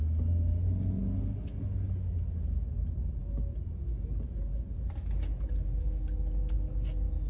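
Steady low rumble of a moving car's engine and tyres, heard from inside the cabin, with a few faint clicks in the second half.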